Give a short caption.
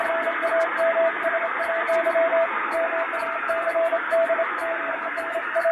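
Morse code (CW) on shortwave: a single steady tone keyed in dots and dashes, spelling out an English-text ship radiotelegram with the ship's name and call sign, a date and a hotel address. The signal sits in a bed of band-limited receiver hiss, and the noise and fading are added to simulate real shortwave reception.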